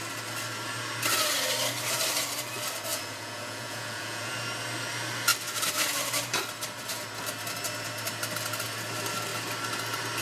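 Electric centrifugal juicer running with a steady motor hum, grinding watermelon chunks as they are pushed down the feed chute. The grinding grows louder in two spells, about 1 s in and about 5.5 s in, as fresh chunks go in.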